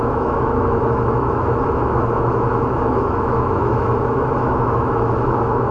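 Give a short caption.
Wake boat under way: its inboard engine drones steadily while water rushes along the hull and the wake churns. The sound is muffled and unchanging.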